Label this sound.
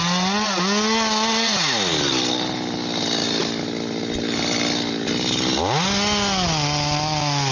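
chainsaw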